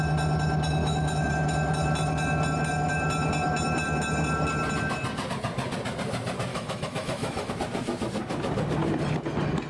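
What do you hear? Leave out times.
Train sounds.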